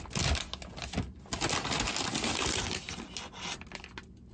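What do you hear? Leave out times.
McDonald's paper takeout bag and paper food wrappers rustling and crinkling as hands open the bag and lift out the wrapped items.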